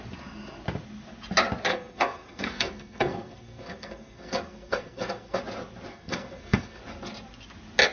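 A screwdriver clicking and tapping against the steel PC case and a card's bracket screw as the screw is worked loose. The short metallic clicks come irregularly, two or three a second, with a louder clatter near the end.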